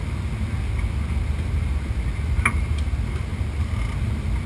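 Wind rumbling on the microphone, with a single short click about two seconds in.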